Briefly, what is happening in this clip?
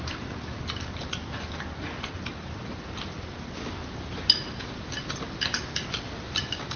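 Chopsticks clicking against porcelain rice bowls, with faint chewing, as two people eat rice. The clicks are scattered and quiet.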